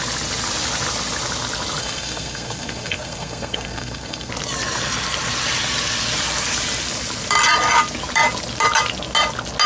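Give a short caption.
Hot oil with fried coriander leaves and Kashmiri chilli powder sizzling softly.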